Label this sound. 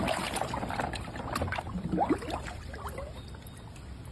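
water splashing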